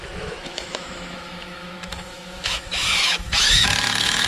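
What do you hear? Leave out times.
DeWalt cordless impact driver driving screws into pressure-treated timber. It gives several quick trigger blips.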